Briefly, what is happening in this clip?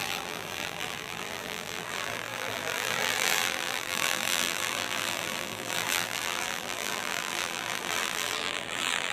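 Ground chakkar (ground spinner firework) fizzing at the fuse as it is lit.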